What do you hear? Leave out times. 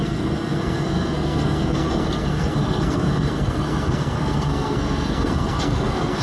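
Fendt 724 Vario tractor's six-cylinder diesel engine working steadily under load, pulling a Kverneland five-furrow reversible plough through the soil.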